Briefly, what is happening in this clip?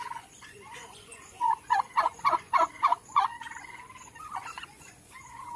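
Domestic turkey toms gobbling.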